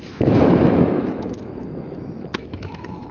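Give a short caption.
Small firework set off on the pavement: a brief hiss.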